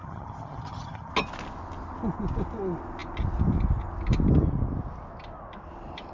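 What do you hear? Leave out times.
Scattered clicks and knocks as the clips and stay rods of a hard-shell roof-top tent are fitted and handled, over a steady low hum.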